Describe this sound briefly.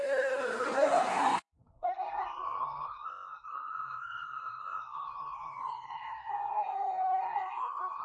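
Three emergency-vehicle sirens played one after another, each a slow wail rising and falling in pitch.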